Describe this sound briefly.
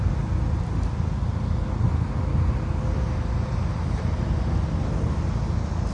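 Wind buffeting a phone's microphone, a steady low rumble.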